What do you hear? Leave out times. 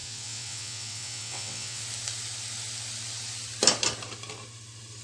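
Cauliflower pieces sizzling and frying in an aluminium kadai while a steel spatula stirs them.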